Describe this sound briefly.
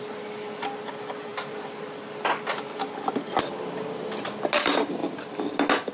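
Scattered knocks and scrapes from a pencil, a steel ruler and pine pieces being handled on a wooden workbench.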